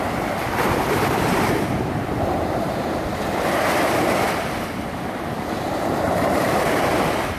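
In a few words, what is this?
waves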